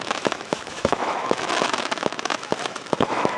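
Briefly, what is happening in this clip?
Consumer firework cake (multi-shot aerial repeater) firing a long, rapid string of shots, with many sharp reports in quick succession from the launches and bursts overhead. A few whistles fall in pitch among the bangs.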